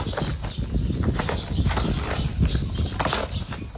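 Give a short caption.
A knife slicing along the packing tape and cardboard of a long shipping box, in irregular scraping and ripping strokes, over low rumbling handling noise.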